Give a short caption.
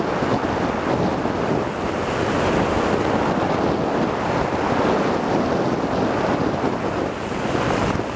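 Steady, loud rush of wind noise from airflow over the microphone of a camcorder taped to a hang glider's control bar in flight.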